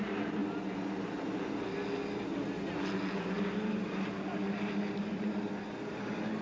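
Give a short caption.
Several late model stock car engines racing around an oval, their pitch rising and falling as the cars come past.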